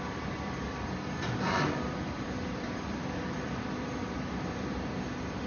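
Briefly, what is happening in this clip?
Horizontal hydraulic baler running: a steady machine hum with several constant tones from its motor and hydraulic pump.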